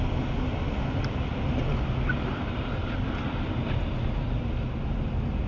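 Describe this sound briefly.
Steady low rumble and hiss of a car driving on a wet highway, heard from inside the cabin, with tyre and road noise, and a few faint ticks scattered through it.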